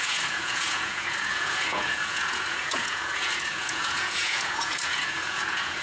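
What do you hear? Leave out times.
Hand-lever corner-notching machine cutting the corners of a small sheet of thin sheet metal: scattered clicks and clacks of the blade and lever.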